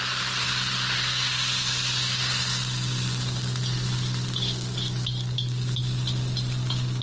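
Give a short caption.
Beef chow fun sizzling in a wok over a high-output wok burner.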